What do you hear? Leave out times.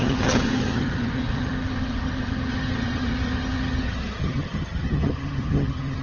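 Diesel engine of a large Volvo crawler excavator running steadily under load as it works demolition rubble.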